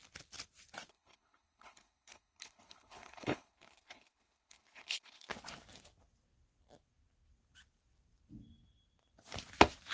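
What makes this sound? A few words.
packaging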